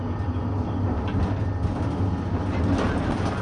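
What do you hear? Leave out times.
Tram running along its track, heard from inside the front cab: a steady low hum and rumble from the motors and wheels, with a few sharp clicks as the wheels pass over the rails.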